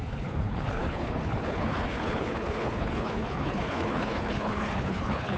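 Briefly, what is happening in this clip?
Jet engines of a Boeing 737-800 on final approach.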